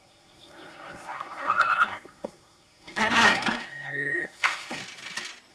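A horse whinnies about a second in. Two bursts of noisy clatter follow a couple of seconds apart, with a short high steady tone swelling between them.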